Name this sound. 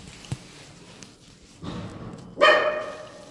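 elevator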